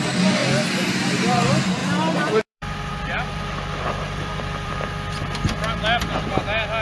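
Short calls from onlookers over a noisy background, then, after a sudden cut, an off-road buggy's engine running steadily at idle with a few more brief voices.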